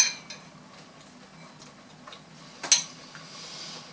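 A metal spoon clinking against a ceramic soup bowl: a few light clicks near the start and one sharper clink about three seconds in, followed by a faint hiss.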